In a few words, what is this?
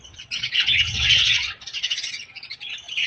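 budgerigar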